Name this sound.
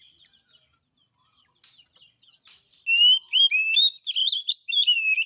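magpie-robin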